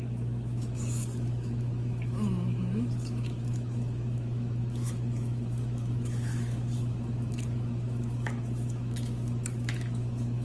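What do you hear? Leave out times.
Someone eating a chicken sandwich: soft chewing and food-box handling noises over a steady low hum.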